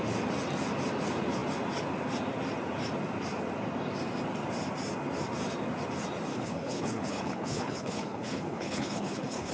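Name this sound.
paintbrush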